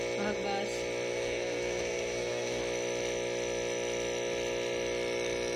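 Steady electrical hum, thick with evenly spaced overtones and holding the same pitch throughout.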